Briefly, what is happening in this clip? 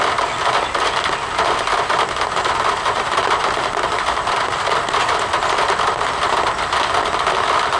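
Light rain pattering on a car hood right by the microphone: a steady hiss with many small ticks of drops.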